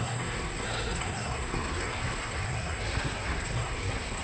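Insects trilling in one steady, unbroken high-pitched tone, over a low rumble.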